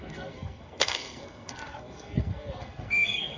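A single sharp crack about half a second in, a ball hockey stick striking the plastic ball, then near the end a short high whistle blast from the referee.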